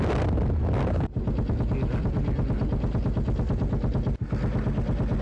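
A boat engine running close by with a rapid, regular thudding beat, loud, with a rush of wind on the microphone in the first second or so.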